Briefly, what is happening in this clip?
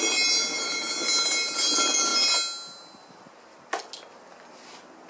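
A short length of steel railway rail dragged by a strap across gravelly asphalt.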